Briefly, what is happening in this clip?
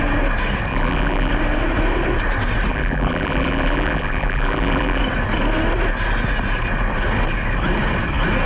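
Brushless electric motors of large RC off-road trucks whining and revving up and down in quick pitch glides, over a steady low rumble.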